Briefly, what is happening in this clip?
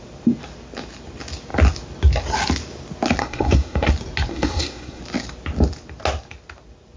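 Spatula working thick whipped cream around a glass bowl.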